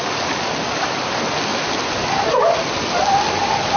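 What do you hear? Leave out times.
Steady rush of water pouring into a zoo pool.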